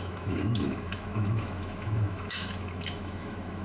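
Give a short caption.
A man chewing a forkful of food, with soft mouth sounds and low murmurs.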